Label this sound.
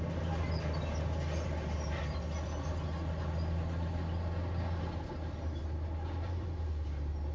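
bulldozer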